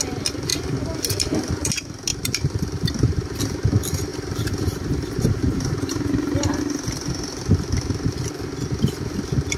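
A small engine running steadily at low speed, with a few sharp metallic clicks near the start.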